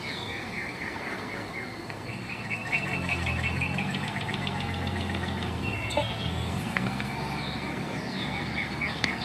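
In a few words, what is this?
birds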